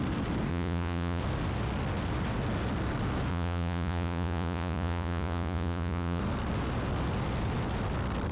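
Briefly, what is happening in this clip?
Beechcraft Bonanza B35's six-cylinder Continental engine and propeller running steadily in flight, a loud continuous drone mixed with rushing air.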